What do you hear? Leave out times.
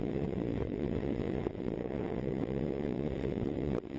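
BMW K1600GT inline-six motorcycle riding along at a steady pace, heard from on board the bike: a continuous low rush of engine and wind noise with no sharp events.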